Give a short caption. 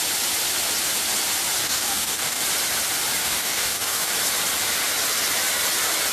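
Waterfall: a steady, even rush of falling water.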